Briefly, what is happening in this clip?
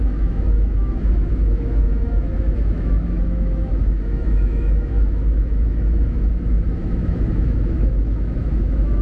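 Airliner cabin noise as heard from a passenger seat: a steady, loud low rumble of the jet engines and rushing air, with no sudden events.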